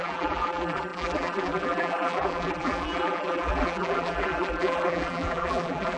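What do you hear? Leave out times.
Jet airliner's engines at takeoff thrust as it rolls and lifts off, a loud, steady rumble with a deep, uneven low end from strong wind buffeting the microphone.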